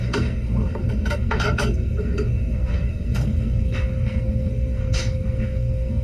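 Scattered light clicks and taps, irregular and about a dozen in all, as metal feeding tongs are worked against the glass and decor inside a reptile terrarium. A faint steady tone hums underneath.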